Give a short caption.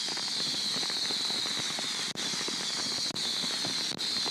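Fireworks finale: a continuous, dense barrage of bangs and crackling with no gaps, over a high whistling that keeps falling in pitch.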